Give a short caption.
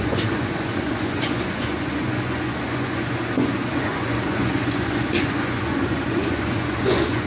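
Steady low background hum.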